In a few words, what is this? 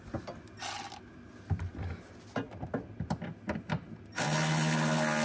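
power ratchet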